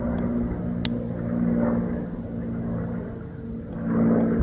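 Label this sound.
engine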